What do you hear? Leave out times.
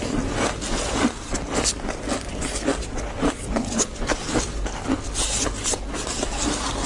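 Close-miked crunching and chewing of freezer frost eaten by the handful: a dense run of crisp, snow-like crunches.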